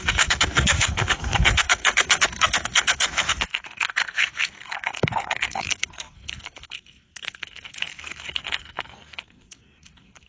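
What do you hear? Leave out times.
A squirrel gnawing a walnut shell with its teeth.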